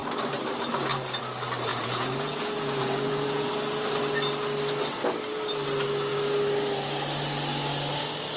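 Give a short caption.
Komatsu PC200-8MO excavator's diesel engine running steadily while the machine digs and tracks, its note dipping and recovering a few times. Occasional sharp clanks.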